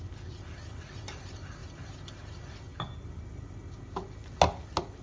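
Metal wire whisk beating gram flour and water into a thick batter in a bowl: soft, steady scraping and stirring, with a few light clicks of the whisk against the bowl and two sharper knocks near the end.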